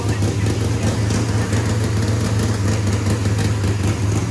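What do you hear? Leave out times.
Freshly built, cammed, even-fire 6.8-litre Ford four-valve V10 running on its first start-up. It runs loud and even at a steady idle, with no revving.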